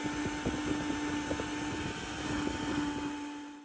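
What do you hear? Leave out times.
Small red wet/dry shop vacuum running with a steady motor whine as its hose nozzle is worked over carpet.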